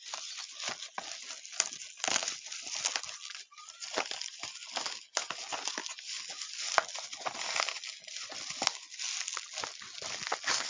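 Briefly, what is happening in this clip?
Bubble wrap and a plastic bag crinkling and crunching as they are handled and pulled off a boxed toy, with many irregular sharp crackles.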